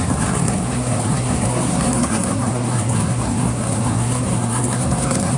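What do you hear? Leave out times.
Late-1960s Ford Mustang fastback drag car's engine idling steadily, a low, even engine note with no revving.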